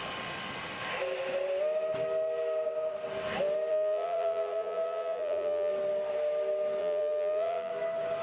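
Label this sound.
steam locomotive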